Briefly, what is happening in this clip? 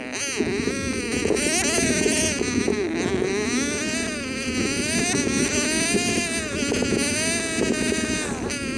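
Dirt bike engine running as it climbs, its revs rising and falling, with scattered knocks and rattles.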